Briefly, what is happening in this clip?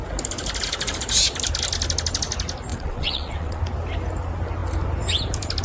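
Small songbirds foraging in a flock, giving scattered high, short chirps and quick rattling twitters, over a faint low steady rumble.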